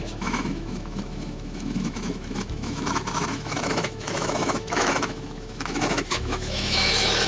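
Pencil scratching in short strokes across a wooden board as a line is marked out. About six and a half seconds in, a benchtop bandsaw takes over, running steadily as it cuts the board.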